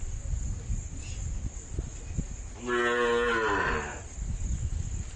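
A cow moos once, about two and a half seconds in: a single call of just over a second that drops in pitch at the end.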